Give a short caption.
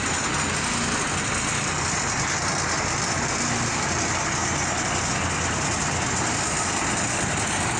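Heavy truck's diesel engine idling steadily.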